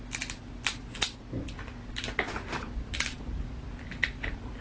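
Snow crab shell cracking and snapping as crab legs are broken open with a metal crab tool and by hand: an irregular run of sharp crackles and clicks, some louder than others.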